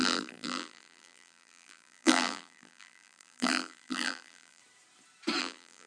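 A man coughing, six coughs in twos and ones, after drawing on smoke, then a softer breathy exhale near the end as he blows the smoke out.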